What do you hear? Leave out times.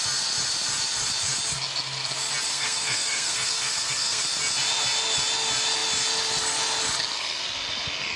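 Electric angle grinder with an abrasive disc grinding down fresh welds on a steel bracket: a loud, hissing grind whose pitch and load shift a few times as the disc is pressed on and eased off.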